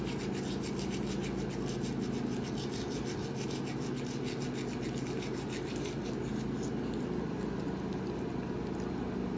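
A baby toothbrush scrubbing a small dog's teeth in quick, short rubbing strokes, which stop about six and a half seconds in. A steady low hum runs underneath.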